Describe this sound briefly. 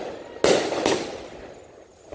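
Aerial fireworks going off one after another.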